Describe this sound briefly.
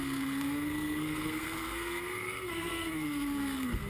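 Honda CBR1000RR superbike's inline-four engine heard onboard at racing speed, its pitch sinking and rising with throttle and gear.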